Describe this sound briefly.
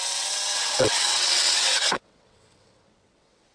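Electric drill whirring as its bit bores through the thin plastic housing of a soap dispenser, its pitch dipping slightly as the bit bites.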